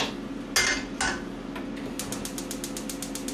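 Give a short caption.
Kitchen sounds at the stove over the steady hum of a running appliance.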